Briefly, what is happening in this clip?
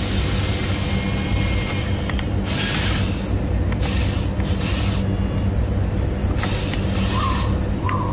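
Electric gear motors of a Huina 1594 RC excavator whining as it drives on its tracks and works its arm.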